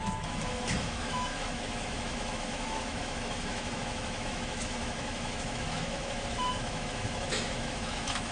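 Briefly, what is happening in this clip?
Bank ATM's coin-counting mechanism running as it counts deposited coins: a steady mechanical whir with scattered small clicks and ticks.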